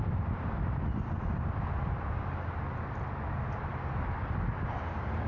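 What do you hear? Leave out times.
Steady outdoor background noise, a continuous low rumble with no distinct events.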